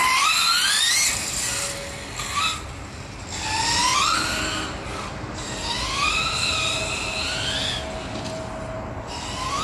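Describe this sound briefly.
Leopard 5692 730 kV brushless motor of an FG EVO RC car whining through repeated accelerations, the pitch rising with speed each time.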